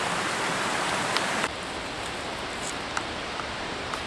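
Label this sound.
creek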